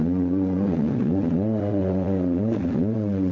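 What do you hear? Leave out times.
Kawasaki ZX-25R's 250 cc inline-four engine pulling along at low speed with repeated throttle blips.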